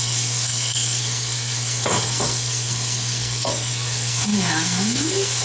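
Garlic, shallots and carrots sizzling in a stainless steel sauté pan as they are stirred with a wooden spatula, the sizzle growing a little louder once stirring starts. A single sharp knock about one and a half seconds in.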